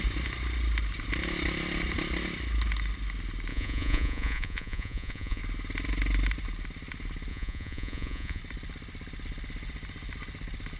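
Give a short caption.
Dirt bike engine running under the rider, its pitch rising and falling as the throttle is worked over rocky ground, with the bike rattling over loose rock.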